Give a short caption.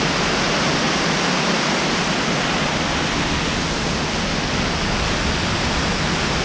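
Steady rush of a creek's water tumbling over rocks in a canyon below, an even hiss that does not let up.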